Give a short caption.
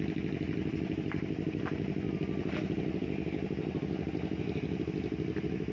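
Sport motorcycle with an aftermarket exhaust idling close by, a steady rapid putter.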